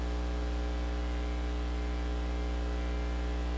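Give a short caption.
Steady electrical mains hum with many overtones, under a constant hiss.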